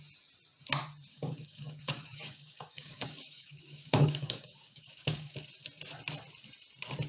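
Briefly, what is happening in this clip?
Irregular clicks and knocks of a plastic fuel rail and injectors being handled and pressed into place on an intake manifold.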